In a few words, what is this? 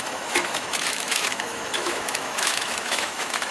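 food packet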